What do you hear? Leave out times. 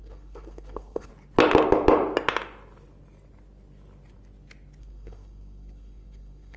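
Wooden parts of a folding lap desk knocking and clattering as they are handled and fitted together. The clatter comes in short, scattered knocks.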